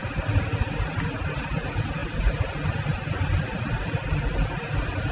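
Steady background noise with no speech: a fluttering low rumble under an even hiss, the room tone picked up by the recording microphone.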